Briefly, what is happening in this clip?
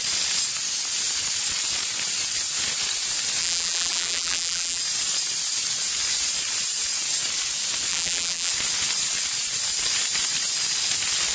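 Angle grinder fitted with a sanding disc, running steadily.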